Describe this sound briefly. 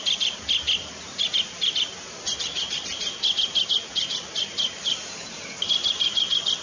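Collared kingfisher calling.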